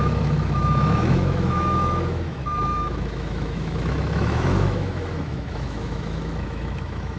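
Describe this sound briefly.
John Deere 410E backhoe loader's turbo diesel engine running under varying load as the machine is driven and its loader worked.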